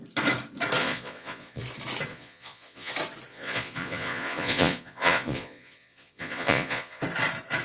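Small plastic toy fry sticks clicking and clattering irregularly as they are picked up off a table and dropped into a small fry box.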